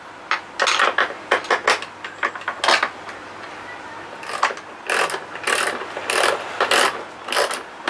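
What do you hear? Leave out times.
Scattered clicks and knocks as a washing-machine motor is handled and fastened into a wooden mount.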